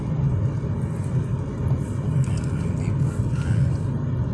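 Steady low rumble of a car driving, heard from inside the cabin, with tyre noise from the wet road.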